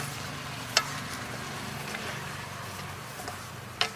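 Thick coconut curry sizzling and simmering in a wok while a wooden spatula stirs it, with two sharp knocks of the spatula on the pan, about a second in and near the end.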